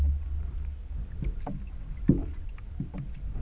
Mic/Recorder: Aquarian H2A / Fostex FR-2LE